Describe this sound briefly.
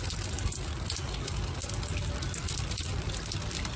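Wood campfire crackling: irregular sharp pops and snaps over a low, steady rumble.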